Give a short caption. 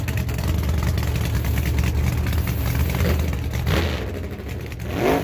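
Drag-racing car engines idling with a deep, loud rumble.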